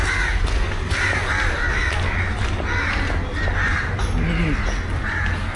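Birds calling over and over, two or three short calls a second, over a steady low rumble.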